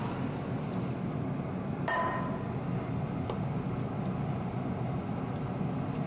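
Water poured from a glass jug into a steel pot of diced pumpkin and root vegetables. About one and a half seconds in there is a single ringing clink of glass or metal, and then the vegetables are stirred with a spatula, with a couple of light taps against the pot.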